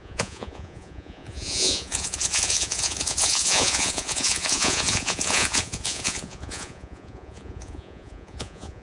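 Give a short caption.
2022 Topps Chrome trading-card pack wrappers crinkling and tearing as packs are ripped open and handled. The rustling comes in three long stretches with short quiet pauses between them.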